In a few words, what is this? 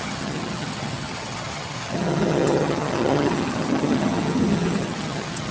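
thunderstorm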